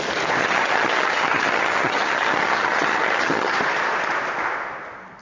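Church congregation applauding: a full round of clapping that holds steady for about four seconds, then dies away near the end.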